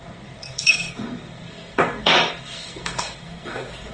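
Metal spoon clinking and knocking against small dishes on a table: several separate taps, the first about a second in with a short ringing ping, the loudest a little past two seconds in.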